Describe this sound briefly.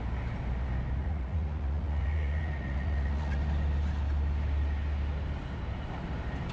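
Busy city street traffic.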